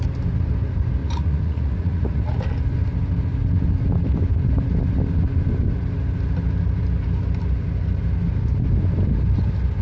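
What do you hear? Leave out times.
Ship's engine running steadily, a low, even hum, with a few faint light clicks over it.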